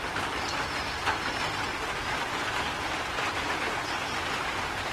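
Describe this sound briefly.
Steady rushing outdoor background noise at an even level, with a few faint, short, high notes scattered through it.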